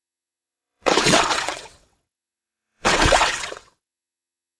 Kicking off big ice chunk into the water on flooded path it the woods. Recorded with Sony PCM M10 internal mics.